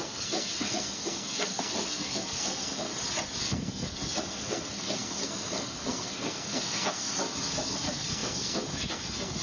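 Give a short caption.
Steam-hauled passenger train running, heard from a carriage window: a steady rushing hiss with a quick, regular beat from the locomotive and wheels.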